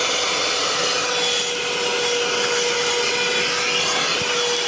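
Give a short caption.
Black+Decker 20-volt Max Lithium pivot handheld vacuum running steadily with a whining motor while sucking up debris.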